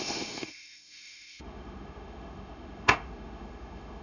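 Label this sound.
running water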